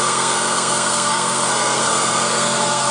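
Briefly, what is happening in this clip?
Electric wet stone-cutting saw running steadily: a constant motor hum under the hiss of the spinning blade.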